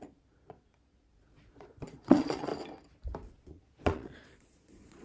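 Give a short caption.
A cardboard box handled with a few sharp knocks.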